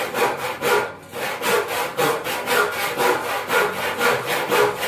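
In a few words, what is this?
handsaw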